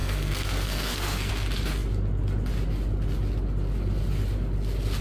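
Clear plastic packaging rustling and crinkling as a folded cotton saree is slid out of it, for about the first two seconds. After that a low steady hum remains, with a single click near the end.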